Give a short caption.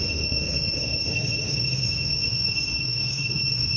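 Insects droning in a steady, piercing high-pitched chorus, with a low rumble underneath.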